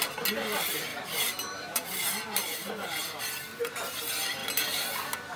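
Metal spatulas scraping across a steel teppanyaki griddle, with repeated short scrapes and clinks of metal on metal as the plate is scraped clean of grease.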